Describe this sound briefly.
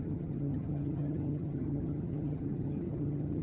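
Airliner cabin noise: a steady low rumble of the engines and airframe.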